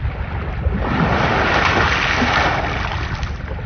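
Water splashing and sloshing as Asian elephants move in a pool, swelling for a couple of seconds in the middle, with one sharp click near the middle. Under it runs a low rumble of wind on the microphone.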